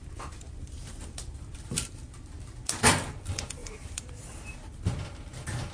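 Metal clunks and scrapes of a pan being slid into a wood-burning cookstove's oven and the oven door being handled: a string of separate knocks, the loudest about three seconds in and a few more near the end.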